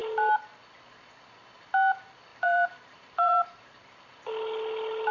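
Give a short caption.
Smartphone keypad DTMF tones on a phone call: short two-note beeps, one per digit tapped, in quick runs of two to five presses.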